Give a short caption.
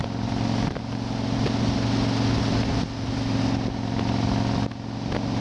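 Yamaha XV1600 Wild Star's V-twin engine running at a steady cruising speed, a low even drone with no revving, under wind noise rushing over the microphone.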